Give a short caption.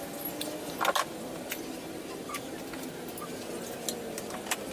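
Metal licence plate clattering as it is picked up and handled against a car's front bumper.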